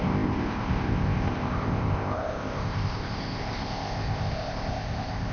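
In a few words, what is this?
train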